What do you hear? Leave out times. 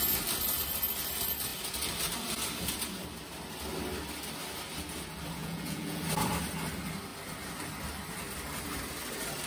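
Prewar Lionel tinplate toy train running on three-rail track: a steady rumble and clatter of metal wheels, swelling in loudness several times as cars pass close by.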